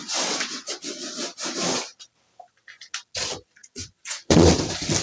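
Cardboard scraping and rubbing as a brown shipping box is slid up off the scooter's printed retail box, with short knocks. About four and a half seconds in comes a loud, heavy thump, most likely a box being set down.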